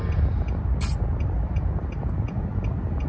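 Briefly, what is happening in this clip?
Steady low road and engine rumble inside the cabin of a moving car.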